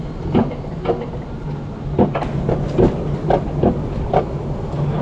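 Alpine coaster cart being hauled up the uphill tow section of its metal rail track: irregular clicks and clacks a few times a second over a steady low hum.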